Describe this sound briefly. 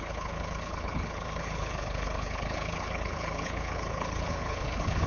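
Eicher 485 tractor's three-cylinder diesel engine running steadily, growing gradually louder.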